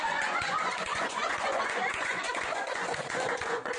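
A small group laughing and talking over one another.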